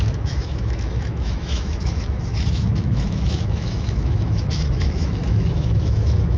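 Scissors cutting paper, a run of faint snips and paper rustling, over a steady low hum.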